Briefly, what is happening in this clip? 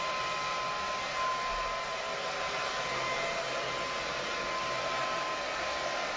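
Blow dryer running steadily, blowing air over a dog's wet coat: an even rushing hiss with a steady whine on top.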